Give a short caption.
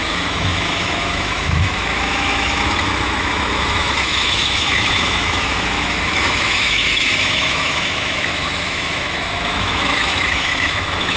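Go-kart motor running at speed, its pitch rising and falling over a steady rushing noise.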